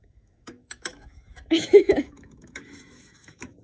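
Clicks and knocks of hands working an analytical balance and handling a porcelain evaporating dish, with a louder short clatter about two seconds in.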